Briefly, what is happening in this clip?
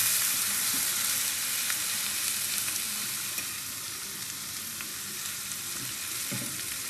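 Onions, dried fish and tomato sizzling in a cast-iron wok on a gas burner. A metal spoon stirs through the food, scraping and clicking against the pan.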